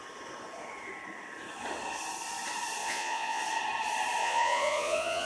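Meitetsu 3300 series electric train pulling out of the station: a hiss of air comes in about one and a half seconds in, then the traction motors start to whine, several tones rising together in pitch as the train accelerates.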